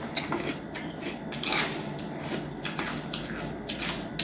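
A child eating marshmallow cereal with milk: a spoon clicking in the bowl and crunchy chewing, heard as a string of faint, irregular clicks and crunches.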